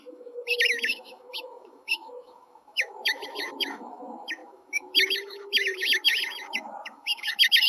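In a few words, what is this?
baby birds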